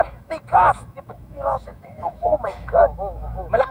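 Indistinct, fragmentary speech, voices heard through a screen's speaker, over a faint steady low hum.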